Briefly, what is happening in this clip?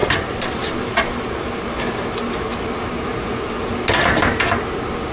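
Small metal hardware clinking and rattling on a workbench as bolts are fitted to a metal part by hand.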